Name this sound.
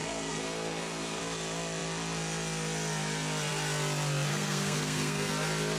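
truck engine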